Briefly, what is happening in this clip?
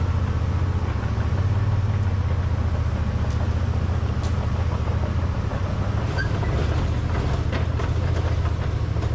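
Crawler bulldozer's diesel engine running steadily.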